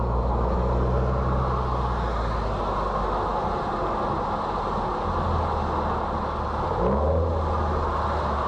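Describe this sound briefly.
Exhaust of a Toyota Alphard minivan with its center muffler replaced by a straight pipe, running loud and echoing in a road tunnel. The engine note climbs in pitch several times as the driver accelerates.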